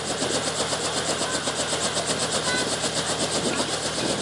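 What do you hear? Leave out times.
Small Robinson piston helicopter running steadily on the ground at idle, engine humming and main rotor turning.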